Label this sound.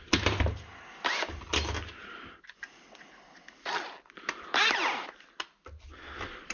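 cordless drill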